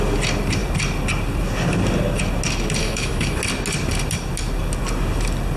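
Irregular light metallic clicks and ticks, several a second, as the bearing tension nut is spun by hand down the threaded axle of a Shimano Nexus 3-speed hub and brought up finger-tight against the bearing.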